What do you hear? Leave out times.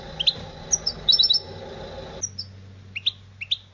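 Caged goldfinch-canary hybrid (a green goldfinch mule) singing in bursts: sharp high chirps, quick falling notes and short rapid trills, with gaps between phrases.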